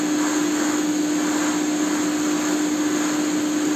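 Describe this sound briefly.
TIG welding two steel hex nuts together: the welding inverter hums steadily, louder than the arc itself.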